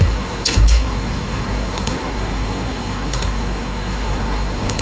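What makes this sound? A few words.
clicks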